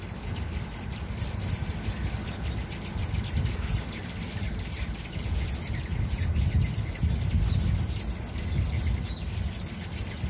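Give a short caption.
A crowd of hummingbirds at a feeder, a constant high, squeaky chittering of many birds' calls over a low rumble.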